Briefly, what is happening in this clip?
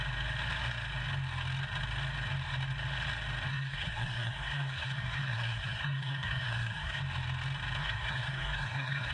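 Small single-seat race car's engine idling steadily, heard onboard at close range, with other race cars' engines idling around it while the field sits stopped in line.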